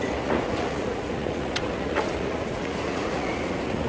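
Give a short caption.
Street ambience of a pedestrian shopping street: a steady background hum with scattered sharp clicks of footsteps on the paving.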